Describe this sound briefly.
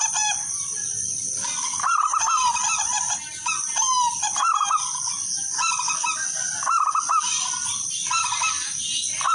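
Zebra dove (perkutut) cooing.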